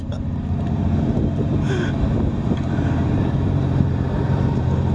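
Fishing boat's engine running steadily, a low drone with a constant hum.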